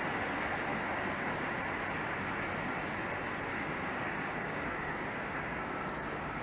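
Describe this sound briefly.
Steady running noise of an electric train on a distant track, easing off slowly as it draws away, over a constant background hiss.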